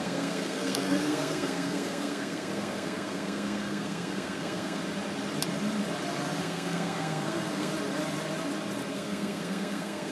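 Steady low hum of a small motor, with a couple of faint clicks.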